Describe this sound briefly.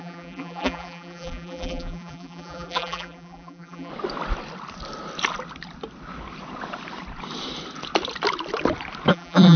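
Stand-up paddleboard paddle strokes in the water: water trickling and dripping off the blade between strokes.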